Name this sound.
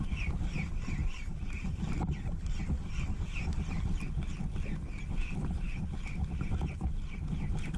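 fishing reel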